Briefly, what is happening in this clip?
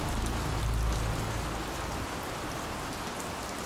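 Ambient recording of steady rainfall, slowly fading out.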